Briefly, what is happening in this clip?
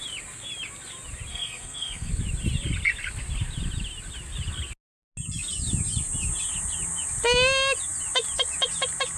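A brood of days-old chicks peeping rapidly and continuously.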